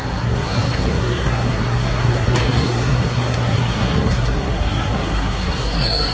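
Street traffic: car engines running close by with a steady low hum, under the noise of a busy street and voices of passers-by.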